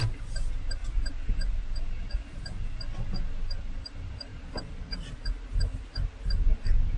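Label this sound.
turn signal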